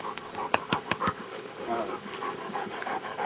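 Perdiguero de Burgos (Burgos pointer) panting in quick, regular breaths. About half a second in there are four sharp clicks.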